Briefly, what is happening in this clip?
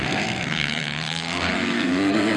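MX2 motocross bikes racing on a dirt track, engines revving up and dropping back again and again as the riders go through the jumps and turns. Several engines overlap, their pitch rising and falling.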